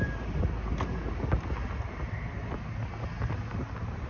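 Road and engine noise of a moving car heard from inside, a steady low rumble, with wind buffeting the microphone.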